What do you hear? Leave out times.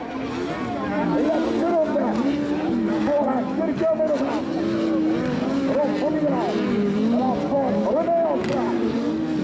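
Engines of several 1600cc sprint-class autocross cars racing on a dirt track, their pitch rising and falling continually as they rev up and back off.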